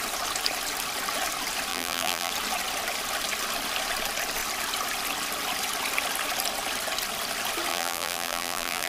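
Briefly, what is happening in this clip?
A river running steadily: an even, unbroken rush of flowing water.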